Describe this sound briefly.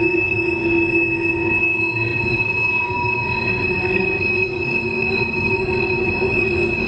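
Wheel flanges of a long freight train of hopper cars squealing as it rounds a tight curve: several steady high-pitched squeals that come and go and overlap, over the rumble of the rolling cars.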